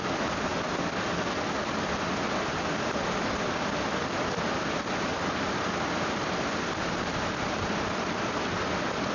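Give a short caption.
Heavy monsoon rain pouring steadily onto the tracks and the station platform. A passing express train's rumble dies away under it in the first moments.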